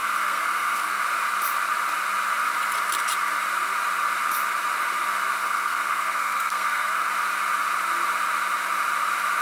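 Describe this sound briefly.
TIG welding on steel: a steady hiss.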